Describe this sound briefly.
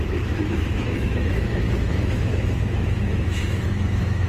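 Freight train of tank cars and covered hoppers rolling past close by: a steady, loud low rumble of steel wheels on the rails.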